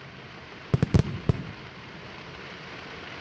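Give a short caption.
Daytime fireworks.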